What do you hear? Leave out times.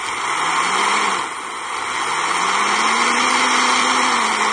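Small handheld torch burning with a steady hiss and a low hum, melting sealing wax.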